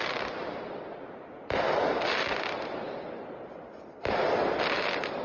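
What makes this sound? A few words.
fireworks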